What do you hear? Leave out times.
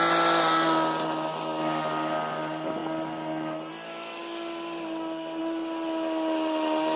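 Victa 505 Pro petrol lawn mower engine running steadily while mowing.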